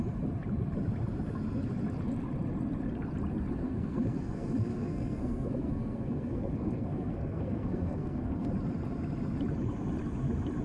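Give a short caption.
Bathtub water heard from under the surface: a steady, low, muffled water noise with no breaks.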